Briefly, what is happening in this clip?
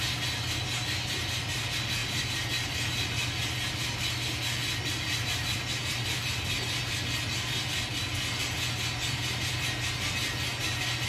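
Coffee beans tumbling in a hand-cranked stainless-steel drum roaster turned steadily over a gas flame: a constant fine rattle with a steady low hum beneath.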